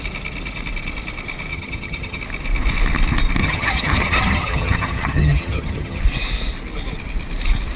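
Water splashing as a hooked sockeye salmon is scooped into a landing net at the surface and lifted from the water, louder from about two and a half seconds in, with a few sharp clicks. Before that, a low steady rumble.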